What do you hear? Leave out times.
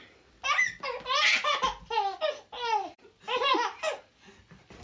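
Toddler laughing in several bursts.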